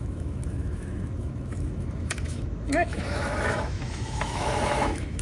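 Paper backing being peeled off a small sheet of adhesive vinyl under transfer tape, a faint crinkling and crackling, strongest a little after the middle.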